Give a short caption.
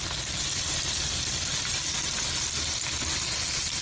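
Battered fish pieces frying in a shallow pan of hot oil: a steady, high sizzling hiss with small scattered crackles.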